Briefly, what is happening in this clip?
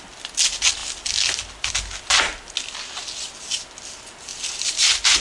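Napa cabbage leaves being peeled off and broken apart by hand on a cutting board: irregular crisp crackling and tearing in clusters, with a few sharper knocks.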